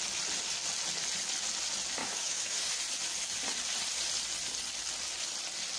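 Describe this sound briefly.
Chopped tomatoes sizzling in hot sesame oil in a nonstick frying pan as they are sautéed down.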